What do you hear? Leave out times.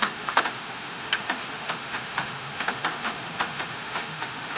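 Small mountain stream running below a footbridge: a steady crackling trickle of water.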